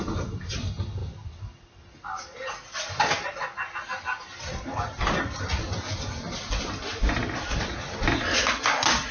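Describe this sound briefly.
Footsteps and scattered small knocks of a person walking across a room and back.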